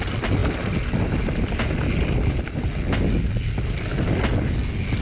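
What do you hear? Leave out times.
A mountain bike rolling fast over dry dirt singletrack: a steady low rumble from the tyres and from wind on the camera mic, with scattered sharp clicks and rattles from the bike over bumps.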